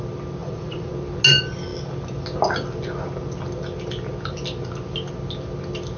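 A metal spoon clinks against a soup bowl about one and a half seconds in, the loudest sound, ringing briefly. A few fainter clicks and small eating sounds follow as more chicken noodle soup is scooped up.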